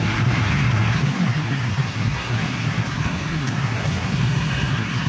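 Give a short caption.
Ambient room noise in a church.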